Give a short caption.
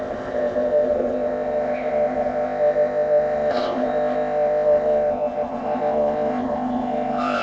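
Electrosurgical cautery pen switched on and buzzing loudly as it cuts into a wrist, a steady electric drone that holds one unchanging pitch.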